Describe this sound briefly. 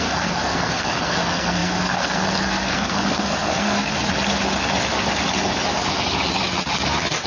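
Steady hiss of trickling, running water.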